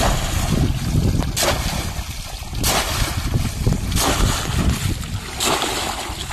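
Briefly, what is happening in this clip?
Shallow water splashing and sloshing as a bamboo polo fish trap is pushed down into a flooded paddy field and the wader's legs and hands churn the water.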